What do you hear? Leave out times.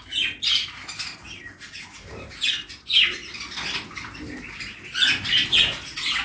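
A flock of budgerigars chattering and chirping, in bouts with runs of fast repeated chirps and short pauses between them.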